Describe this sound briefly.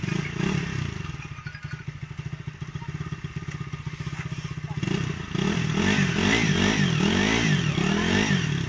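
Motorcycle engine revving up and down under load.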